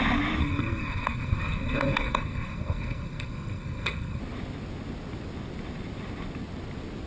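Three sharp knocks in quick succession about one and a half seconds in, after a faint wavering whine-like tone and a single click; then very quiet, with one more small click.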